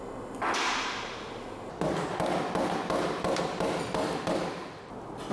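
A mallet strikes the plastic valve cover of a BMW N62 V8 about eight times, roughly three sharp knocks a second, to knock the cover loose from the cylinder head. A brief rushing noise comes about a second before the knocks.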